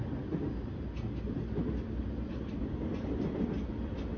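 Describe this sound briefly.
JR 209-series 500-subseries electric train running, heard from inside the passenger car: a steady low rumble of wheels on rail, with scattered clicks from rail joints.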